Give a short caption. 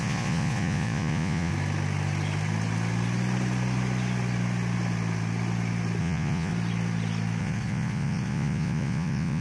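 Kubota tractor's diesel engine running steadily under load, driving a rotary tiller through muddy ground.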